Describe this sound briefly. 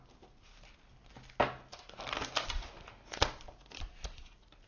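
A deck of tarot cards being shuffled by hand: short papery flicks and slaps of the cards, coming irregularly with brief pauses.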